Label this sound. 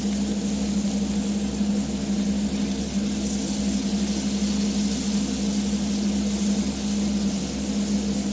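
motor hum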